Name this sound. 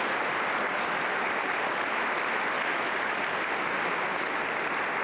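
audience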